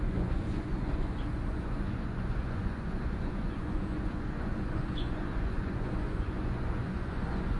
Shimen, New Taipei City - The sound of wind turbines fan